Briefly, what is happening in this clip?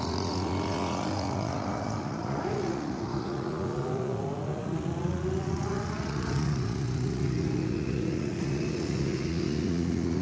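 A procession of motorcycles riding past one after another, their engines running continuously.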